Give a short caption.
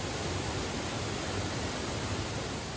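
Waterfall pouring into its plunge pool.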